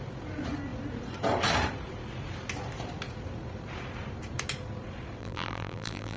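Kitchen clatter from a spoon working diced avocado inside a steel ring mold: a few light clicks and one louder, short scraping clatter about one and a half seconds in, over a steady low hum.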